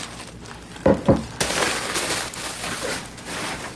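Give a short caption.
Brown kraft wrapping paper crinkling and rustling as it is handled and pulled off items, continuous through most of the stretch after a quieter start.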